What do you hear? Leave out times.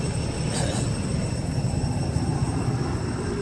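Loud, steady outdoor background noise.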